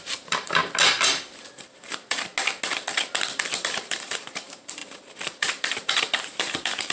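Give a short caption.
A tarot deck being shuffled by hand.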